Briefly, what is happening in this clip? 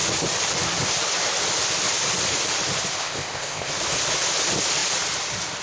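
Wind buffeting the microphone over the rush of sea water along a moving boat's hull, a steady roar that dips in loudness a few times.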